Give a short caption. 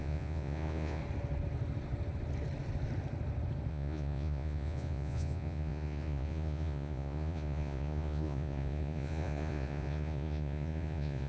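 Wind buffeting the microphone in a steady low rumble over shallow sea water lapping and sloshing. A few faint clicks and splashes come through as a chain-weighted cast net is gathered up and handled.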